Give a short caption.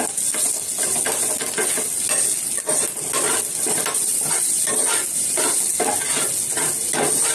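Steel spatula stirring and scraping sliced onion, dry grated coconut and ginger-garlic paste as they fry in a little oil in a pan, with a steady sizzle under rapid repeated scrapes and clicks of the spatula on the pan.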